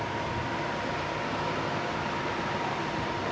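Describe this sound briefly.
Steady rushing noise of traffic over a town at night.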